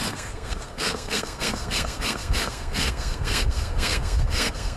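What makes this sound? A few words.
bee smoker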